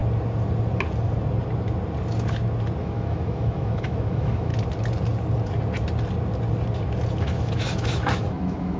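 Plastic slotted spatulas scraping and tapping on a foil-lined baking tray as baked fish are turned over, with scattered light clicks and crinkles of the foil and a denser run of scrapes about eight seconds in. A steady low hum runs underneath.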